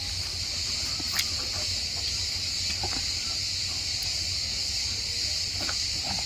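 A steady, high-pitched insect chorus drones without a break, with a few faint clicks and taps over it.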